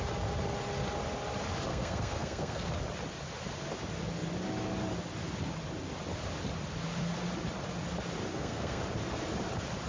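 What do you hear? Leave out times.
Yamaha 250 four-stroke V6 outboard running at speed, with rushing wake water and wind on the microphone.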